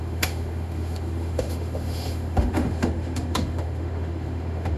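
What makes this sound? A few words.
impact wrench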